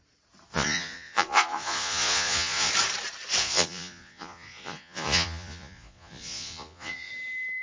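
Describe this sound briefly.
Someone climbing into a skid steer's cab: thunks and knocks of boots and hands against the steel frame and seat, with clatter and rustling.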